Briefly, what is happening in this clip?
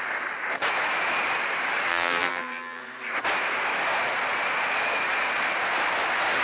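Loud wind rush over a motorcycle-mounted camera at motorway speed, with the sport bike's engine running underneath.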